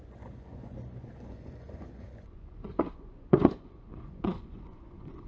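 Skateboard wheels rolling over rough concrete with a low rumble, broken by sharp clacks of the board about three seconds in, again about half a second later (the loudest), and once more near four and a half seconds.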